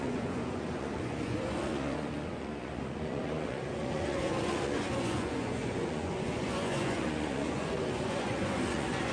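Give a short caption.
A field of 410 sprint cars racing, their methanol-burning 410 cubic inch V8s at full throttle, several engines overlapping in a continuous loud run that swells and fades as the cars come past and go down the straights.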